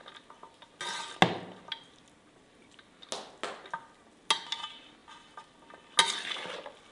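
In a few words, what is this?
spoon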